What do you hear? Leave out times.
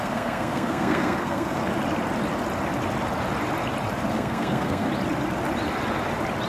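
A steady, even rushing noise.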